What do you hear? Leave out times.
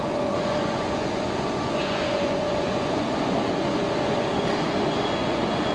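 Steel rolling mill running: the roll stands and their drive motors make a steady, loud industrial din with a constant whine.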